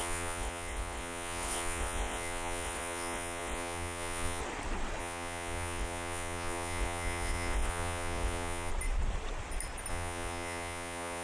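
Mountain stream flowing: a steady rush of water.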